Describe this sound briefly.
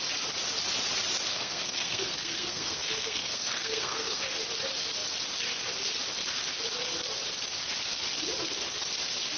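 Steady rain falling on wet paving, an even hiss.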